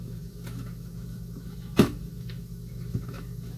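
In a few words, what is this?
handling noise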